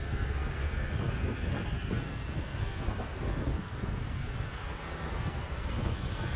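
Wind rushing and buffeting over the microphone of a moving motorcycle, with the bike's engine and road noise underneath.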